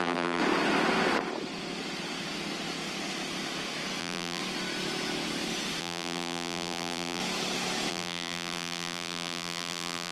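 Steady outdoor background hiss, with a sharp click about one and a half seconds in after which the hiss drops quieter.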